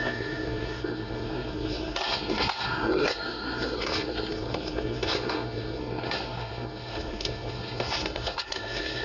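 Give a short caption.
Irregular scratchy clicks and scrapes, like a cat's claws catching and raking on a bristly doormat, in bursts with short pauses between, over a steady low hum.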